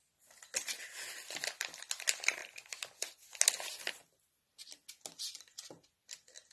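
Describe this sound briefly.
African grey parrot working a plastic-and-metal toy with its beak: three spells of rapid, scratchy clicking and rattling, with scattered single taps between them.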